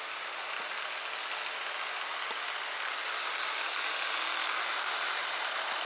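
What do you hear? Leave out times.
Model train running on its track, a small diesel locomotive hauling passenger coaches.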